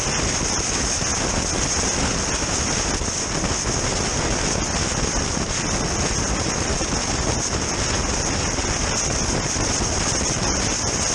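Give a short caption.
Steady wind noise rushing over the microphone of a GoPro Hero Session mounted on the outside of a car driving at road speed, mixed with the rumble of tyres on the road.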